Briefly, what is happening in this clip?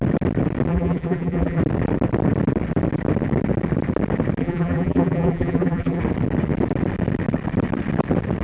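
Steady, low rush of air around the cockpit of an L-13 Blaník, an engineless two-seat glider, in flight, buffeting the microphone.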